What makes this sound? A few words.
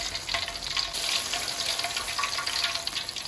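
frying oil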